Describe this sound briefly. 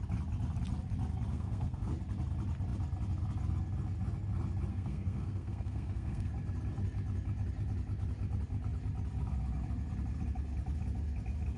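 1990 Chevrolet K1500's small-block V8 running through an aftermarket dual exhaust with shorty headers, an X-pipe and Jones Flowpack mufflers.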